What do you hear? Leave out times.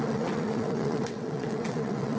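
Steady mechanical drone with a low hum and a few faint clicks.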